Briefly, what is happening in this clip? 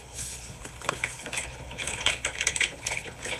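Sheets of thick vintage-style scrapbooking paper rustling and flicking as a stack is handled and leafed through by hand, a dense run of small quick rustles and taps.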